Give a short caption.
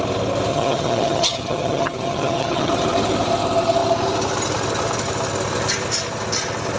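Large circular saw blade of a homemade sliding-table log saw running and cutting through hardwood logs, a steady mechanical running tone with rasping wood noise. The sound changes abruptly several times.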